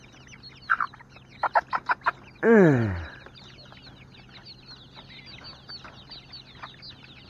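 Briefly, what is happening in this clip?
A flock of chickens clucking and squawking as they crowd in to peck at banana held through chicken wire, with soft pecking ticks between calls.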